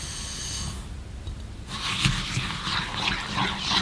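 Granulated sugar poured from a bowl into a saucepan of liquid cocoa mixture, a steady hiss that stops about a second in. From about two seconds in, a silicone spatula stirs the still-undissolved sugar into the mixture with a crackling scrape and small clicks.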